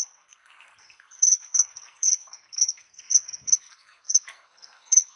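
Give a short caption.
Common kingfisher calling.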